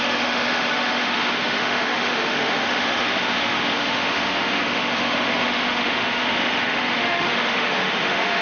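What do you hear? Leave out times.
John Deere compact tractor's diesel engine running steadily at a constant speed.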